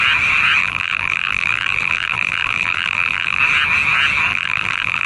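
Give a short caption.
A chorus of many frogs calling steadily at night, their fast croaking pulses overlapping into an unbroken din.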